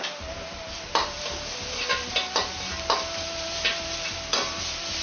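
Ground meat frying in a wok with doubanjiang, garlic and ginger, sizzling steadily. A metal ladle scrapes and knocks against the wok several times as the chef stirs.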